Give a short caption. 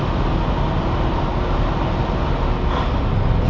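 Cab interior of a 2021 Freightliner Cascadia semi truck, with its diesel engine and road noise running steadily.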